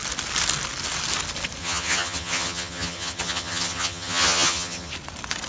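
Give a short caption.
Dry leaf litter and pine needles rustling and crackling in several short bursts, with a few sharp snaps, as a gloved hand picks mushrooms from the forest floor.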